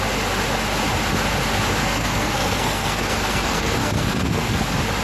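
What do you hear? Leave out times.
Tour boat's engine running steadily, with water washing past the hull and wind on the microphone.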